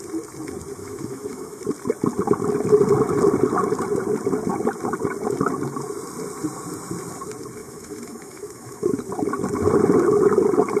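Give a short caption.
A scuba diver's exhaled regulator bubbles, recorded underwater.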